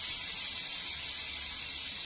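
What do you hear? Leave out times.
Compressed air hissing out of a pressurised plastic-bottle injector-flushing canister through the fitting in its cap as the pressure is let down. The hiss is steady and high and fades slowly.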